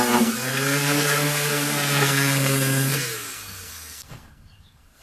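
Electric random orbital sander running on a rounded wooden workpiece, a steady motor hum, sanding the caravan roof smooth. About three seconds in it is switched off and the hum falls in pitch as the motor winds down and fades out.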